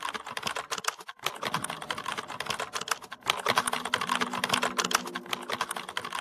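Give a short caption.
Computer keyboard typing: rapid key clicks in quick runs.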